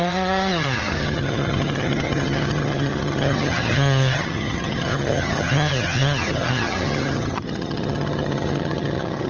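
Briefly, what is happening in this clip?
Small chainsaw running steadily.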